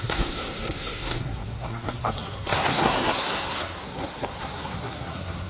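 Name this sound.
splash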